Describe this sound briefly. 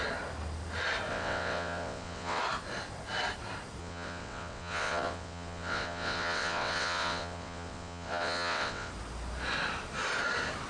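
Irregular short scrapes and clicks of a hand tool and loose metal parts as the blades are fitted and bolted to the cutting disc under the deck of an upturned Honda HR216 mower.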